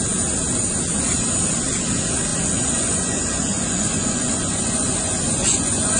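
Steady noise of a parked jet airliner on the apron, with a faint high whine.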